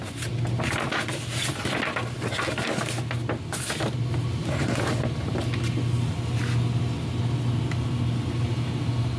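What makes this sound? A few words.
paper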